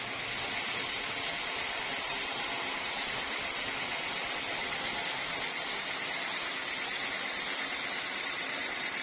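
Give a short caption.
Band sawmill sawing lengthwise through a large teak log, running steadily with a high-pitched whine and hiss.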